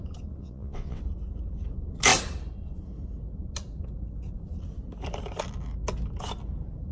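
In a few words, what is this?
rifle magazine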